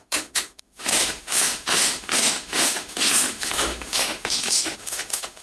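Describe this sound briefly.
Glossy slime being poked, pressed and kneaded by hand, giving a long series of sharp wet clicks and pops as trapped air pockets burst.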